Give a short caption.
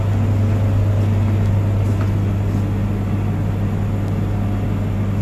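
A steady low machine hum, such as an appliance or air-conditioning unit makes.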